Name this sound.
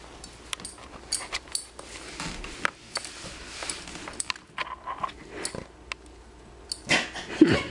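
glass and beads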